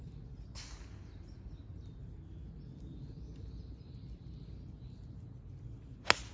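A golf club striking the ball: one sharp, loud crack about six seconds in, after a short swish about half a second in, over steady outdoor background.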